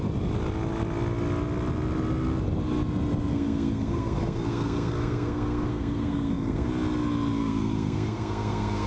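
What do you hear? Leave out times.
2013 Yamaha WR450F supermoto's single-cylinder four-stroke engine running under way, its pitch rising and falling with throttle and gear changes, over a steady rush of noise.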